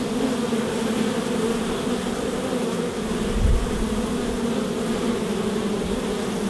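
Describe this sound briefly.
Honeybees buzzing at a hive entrance: a steady, even hum of many bees.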